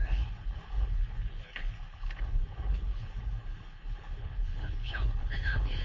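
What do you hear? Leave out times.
Steady low rumble of wind buffeting the microphone over open water.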